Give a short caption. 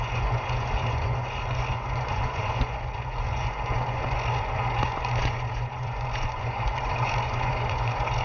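Steady low wind rumble and road vibration picked up by a handlebar-mounted camera on a moving bicycle, the air rushing past the microphone as the bike rolls along a paved path.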